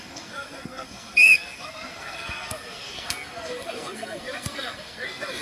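One short, loud blast of a referee's whistle about one and a half seconds in, over the scattered high-pitched shouts and chatter of young children and spectators across the field, with a few faint knocks of the ball being kicked.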